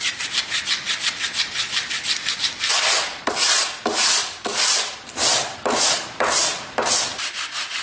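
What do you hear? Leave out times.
Hand sanding: a metal plate rubbed back and forth on sandpaper in rapid, scratchy strokes, with two short pauses.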